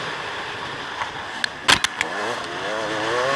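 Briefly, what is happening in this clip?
Dirt bike engine running under load, its pitch climbing and dropping back several times as it revs through the gears. It sits over a steady rushing noise.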